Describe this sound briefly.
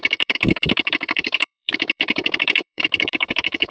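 Kubota B7000 compact tractor's small diesel engine running with a fast, even clatter.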